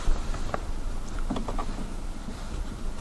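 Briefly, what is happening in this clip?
Scattered small clicks, taps and rubbing of hands handling metal hydraulic control valve parts and seating rubber O-rings into their ports.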